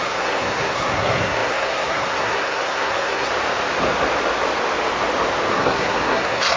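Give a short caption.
Steady rushing of a river flowing under a railway bridge.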